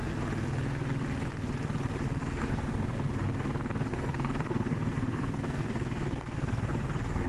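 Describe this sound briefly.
Helicopter hovering close overhead with a load line hanging beneath it: loud, steady rotor beat and turbine noise.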